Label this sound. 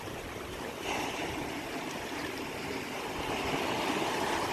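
ocean waves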